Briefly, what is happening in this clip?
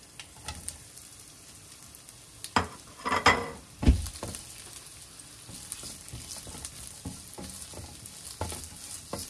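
Chikuwa fish cake and okra stir-frying in oil in a nonstick frying pan: a steady sizzle, with the spatula knocking and scraping against the pan as the food is tossed.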